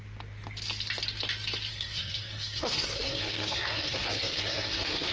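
A few light footstep taps, then water running from a street fountain into a pail, the rush growing louder, with a single knock about three seconds in.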